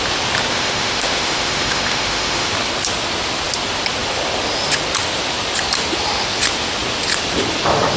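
Metal spoon clinking against a ceramic mug while coffee is stirred: about ten light, sharp clinks at an irregular pace over a steady hiss.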